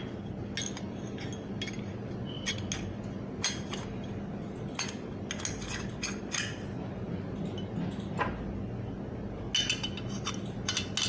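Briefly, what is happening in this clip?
Metal sections of zinc-alloy herb grinders clinking and clicking against each other and the tabletop as they are handled, fitted and screwed together: scattered sharp clicks, some with a short metallic ring.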